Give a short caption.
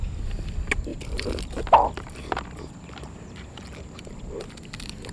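Close-up mouth sounds of eating balut (boiled fertilized duck egg): biting and chewing with wet clicks and smacks.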